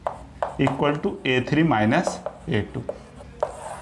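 Marker pen writing on a whiteboard, with short tapping clicks and rubbing strokes as an equation is written out. A man's voice speaks in between the strokes.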